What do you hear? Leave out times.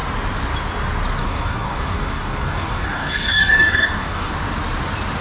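Steady rumble of vehicle noise.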